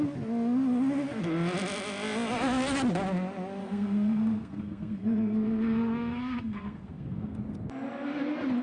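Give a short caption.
Rally car engines revving hard, the pitch climbing and dropping again and again as the cars accelerate, shift and lift off past the microphone, in three passes joined by sudden cuts.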